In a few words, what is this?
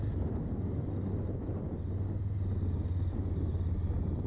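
motorcycle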